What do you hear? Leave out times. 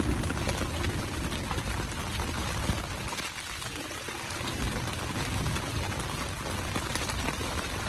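Steady rain falling on the tent fabric and the wet ground, many small drop ticks over an even hiss with a low rumble beneath.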